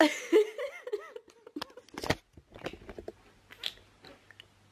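A woman's breathless, squealing laughter in the first second and a half, followed by a few knocks and clicks from handling the camera, the loudest about two seconds in.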